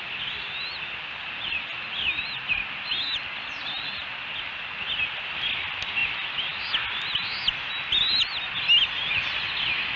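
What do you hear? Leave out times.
Birds chirping.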